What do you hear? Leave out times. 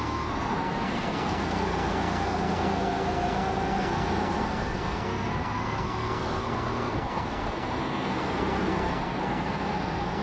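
Go-kart heard from the driver's seat, its motor note rising and falling as it speeds up on the straights and slows for the corners.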